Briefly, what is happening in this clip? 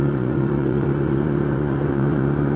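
Motorcycle engine running at a steady speed while riding, a continuous even hum.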